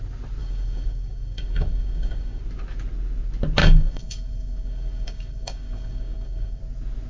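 A headphone plug pushed into a wall-panel headphone jack with one sharp click about four seconds in, followed by a few light clicks of TV remote buttons, over a steady low hum.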